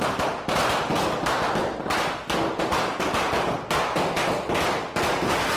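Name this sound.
firecracker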